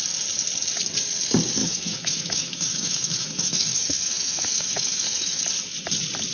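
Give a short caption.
Kitchen mixer tap running steadily into a metal sink while hands are soaped and rubbed under the stream.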